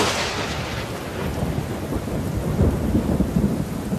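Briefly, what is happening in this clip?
Thunderstorm.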